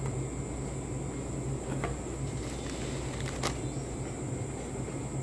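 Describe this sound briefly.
Steady low hum and hiss of background noise.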